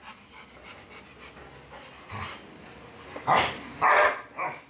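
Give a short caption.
Rottweilers growling as they tussle over a motorcycle tyre.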